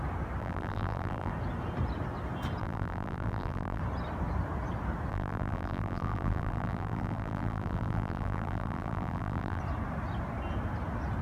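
Steady outdoor city ambience: a low, even rumble of distant traffic and wind on the microphone, with faint short high chirps scattered throughout.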